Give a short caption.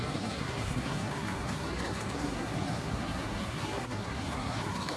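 Steady rain with dripping, a constant hiss of falling water.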